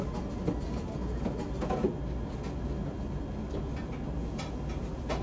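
A person chewing a burrito, with a few short clicks and rustles from eating and from handling it, over a steady low background hum.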